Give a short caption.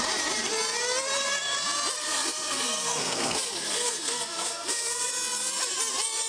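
Several radio-controlled model racing cars running together, their high-pitched motors rising and falling in pitch as they accelerate down the straights and slow for corners.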